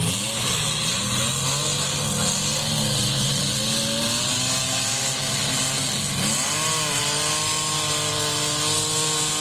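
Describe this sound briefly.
Demolition derby car engines revving hard, their pitch rising and falling again and again as the cars spin their wheels and shove each other.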